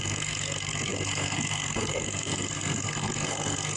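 OO gauge Hornby B12 model locomotive running slowly round the track: its small electric motor and gears whir steadily with a fine, rapid flutter. It now runs smoothly without smoking, its commutator freshly cleaned of carbon.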